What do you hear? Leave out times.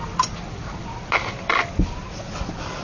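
Scattered light clicks and taps of small objects being handled on a hard floor.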